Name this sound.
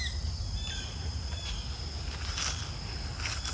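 laser receiver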